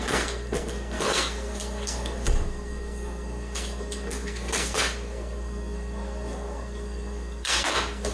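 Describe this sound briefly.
A cardboard shipping box being opened.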